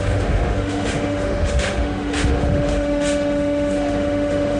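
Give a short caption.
A steady electric machine hum, like a running household appliance, with a few sharp light clicks and taps scattered over it.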